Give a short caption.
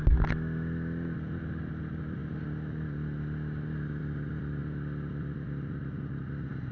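Suzuki Bandit 650N inline-four motorcycle engine running at a steady cruise.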